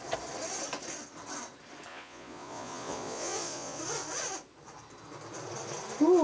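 Sphero BB-8 toy robot's small drive motors whirring as it rolls across a wooden parquet floor, dropping off briefly about four and a half seconds in. Near the end a short, loud, pitched chirp rises and then falls.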